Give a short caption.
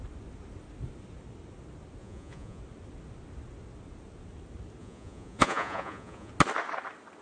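Ruger Mark I .22 rimfire semi-automatic pistol firing about eight sharp single shots at irregular intervals: two pairs close together, a quick run of three or four, and long gaps in between. The somewhat neglected pistol had a few malfunctions on this magazine.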